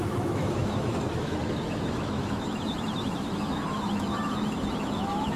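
Children's kiddie ride train running on its circular track: a steady rumble, with a fast, high warbling tone coming in about halfway through.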